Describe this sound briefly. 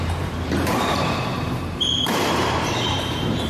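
Badminton rally.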